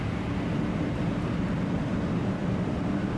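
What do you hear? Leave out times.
N700-series Shinkansen running through the station at speed in heavy rain: a loud, steady rush of air, wheels and spray.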